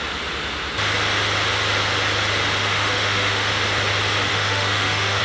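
Clevo NH58AF gaming laptop's cooling fans running under a full CPU+GPU stress test, a steady rush of air. About a second in it steps up louder, with a low hum joining in, as the laptop goes from entertainment mode to performance mode and its fans spin faster.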